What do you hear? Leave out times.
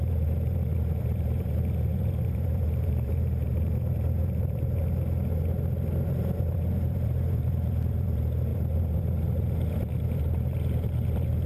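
Motorcycle cruising at a steady speed, heard from a camera mounted on the bike: a loud, steady low engine drone with wind rushing past.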